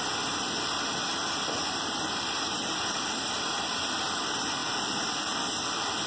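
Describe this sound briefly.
Gas welding torch flame burning with a steady, even hiss while it heats a joint on a metal water pot.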